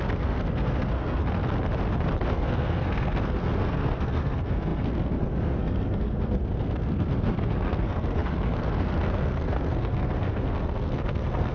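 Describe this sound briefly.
Light aircraft's piston engine and propeller running steadily while the plane taxis on grass, heavily mixed with wind buffeting the microphone.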